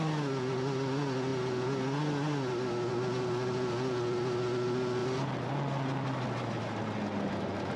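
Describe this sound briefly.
Racing lawnmower engine heard close up from onboard, running hard with the revs rising and falling repeatedly.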